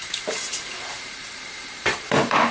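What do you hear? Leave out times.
A single sharp shot from a BSA Magnum .177 air pistol, the pellet striking an aluminium drink can.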